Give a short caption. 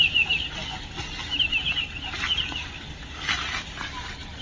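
Chickens clucking and chirping in short repeated notes, faint.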